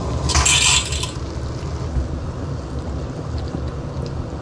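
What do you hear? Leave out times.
Cooking sounds.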